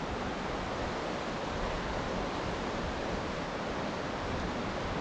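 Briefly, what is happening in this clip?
Fast mountain river rushing over boulders in white-water rapids, a steady rushing noise.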